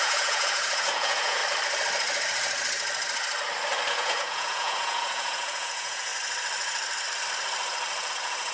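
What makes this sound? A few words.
milling machine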